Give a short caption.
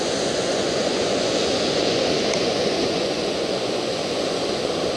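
Steady rush of ocean surf breaking on a sandy beach, with three brief sharp clicks.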